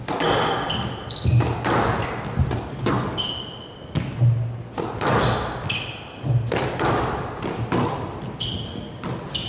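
Squash ball repeatedly struck by rackets and hitting the walls of a glass-walled court, a quick series of sharp cracks about once a second, during a fast rally. Short high squeaks of court shoes on the floor come between the shots.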